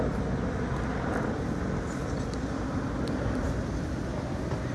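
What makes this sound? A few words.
road traffic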